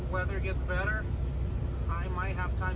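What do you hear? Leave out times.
Steady low drone of a semi truck's engine and road noise heard inside the cab while driving, with a voice heard faintly in places over it.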